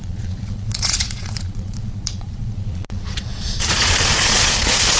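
Tissue paper rustling and crinkling as a hand rummages through a packing box: a few faint rustles at first, then loud, continuous crinkling from about four seconds in.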